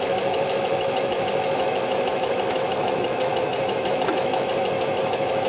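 Singer 4423 Heavy Duty electric sewing machine running steadily as it stitches a one-step buttonhole on its own: an even motor hum with rapid, regular needle ticking.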